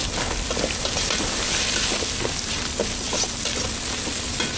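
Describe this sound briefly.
Spaghetti sauce sizzling in a stainless steel pot with a steady hiss, while a metal ladle stirs it and clinks and scrapes against the pot at irregular moments.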